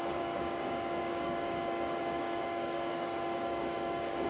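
Steady electrical hum of an induction cooktop running, several even tones held over a faint hiss.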